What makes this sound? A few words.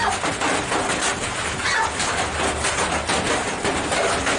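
chicken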